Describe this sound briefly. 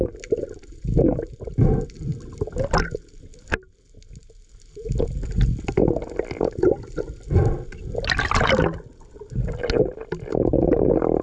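Seawater sloshing and gurgling in irregular, muffled surges, with a few sharper splashes.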